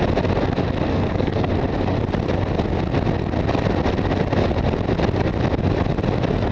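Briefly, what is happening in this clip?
Yamaha FJR1300 sport-touring motorcycle cruising at road speed: steady wind rushing over the helmet camera's microphone, with the engine and road noise beneath it.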